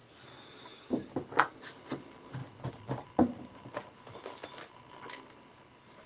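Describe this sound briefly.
Hands handling a paperback book and a red plastic check sheet on a wooden desk.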